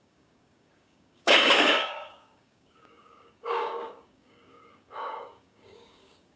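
A loud, sudden noise about one and a half seconds in, followed by a few heavy, gasping breaths from a lifter winded after a two-rep 180 kg sumo deadlift.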